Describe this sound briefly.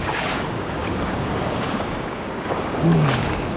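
Surf washing and water sloshing close against the camera as a person wades out through waves.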